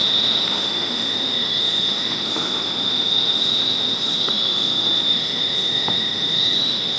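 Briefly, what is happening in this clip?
Evening chorus of crickets and other insects trilling without a break, one steady high-pitched drone.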